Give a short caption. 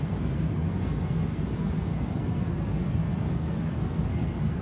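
Steady airliner cabin noise.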